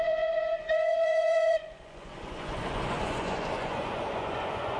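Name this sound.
steam train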